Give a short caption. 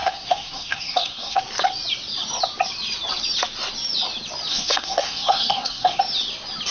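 Large kitchen knife chopping meat and bone on a wooden chopping board: a run of sharp, irregular chops. Hens cluck in the first part. A steady high-pitched chirping carries on behind.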